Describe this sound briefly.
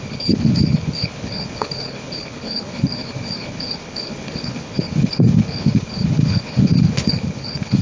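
Crickets chirp steadily throughout.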